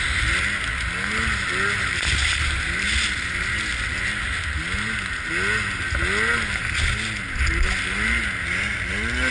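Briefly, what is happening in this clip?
Arctic Cat M8 snowmobile's two-stroke engine running through deep powder, its pitch rising and falling over and over with the throttle, over a steady rush of wind and snow. A few sharp knocks come through.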